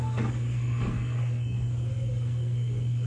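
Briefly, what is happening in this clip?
Dark-ride car rolling along its track, its running gear giving a loud, steady low hum.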